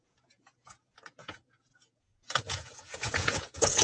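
A few faint clicks, then about two and a half seconds in a plastic bag starts rustling and crinkling as a cross-stitch kit is pulled out of it.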